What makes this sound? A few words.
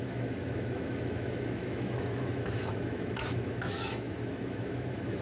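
knife chopping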